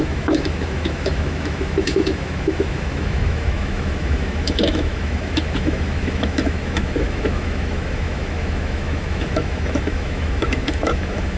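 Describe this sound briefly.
Scattered clicks and light knocks of tools and parts being handled during repair work, over a steady low hum.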